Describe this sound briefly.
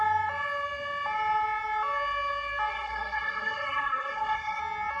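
A fire engine's diesel engine running as it pulls out.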